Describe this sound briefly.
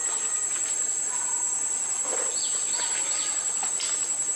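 Steady high-pitched insect drone of crickets or cicadas, with scattered light clicks and taps.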